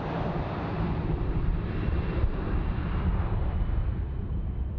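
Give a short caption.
McDonnell Douglas MD-80-series jetliner on landing approach, its rear-mounted turbofans giving a steady jet rumble.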